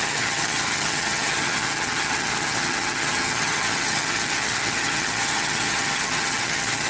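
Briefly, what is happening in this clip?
LEGO inline-six vacuum engine running at speed, about 1600 to 1800 rpm, its pistons and valves clattering over a steady loud rush of air drawn through it by the vacuum source.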